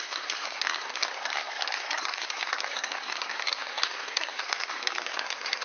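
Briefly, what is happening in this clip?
Theatre audience applauding steadily, dense clapping.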